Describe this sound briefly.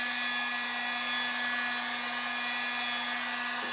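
Electric heat gun running steadily: a steady motor hum under the hiss of blowing air, warming a car taillight lens before tint film is applied.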